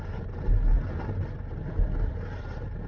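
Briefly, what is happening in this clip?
Kawasaki motorcycle engine running while ridden slowly, its pitch rising and falling with the throttle, with wind buffeting the helmet-mounted microphone in surges.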